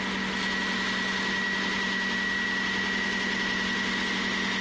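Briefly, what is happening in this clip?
Steady running of construction-site machinery: an engine-like hum with a constant high whine over it.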